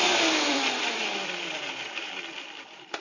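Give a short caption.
Countertop blender running on a liquid mix of vinegar and soaked dates, its motor pitch falling steadily as it winds down.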